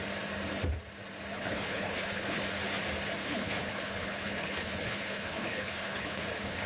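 Steak sizzling in a frying pan over a steady low hum. There is a single low thump about a second in.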